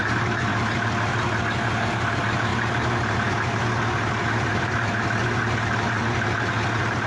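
An FNM truck's diesel engine idling steadily.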